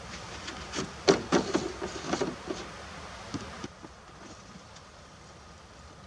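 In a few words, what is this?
handling noise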